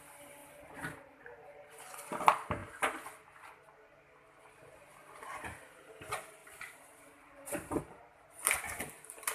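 Soft, scattered knocks and rustles as handfuls of water spinach are dropped from a plastic bowl into an aluminium pot of boiling water, over a faint steady hum.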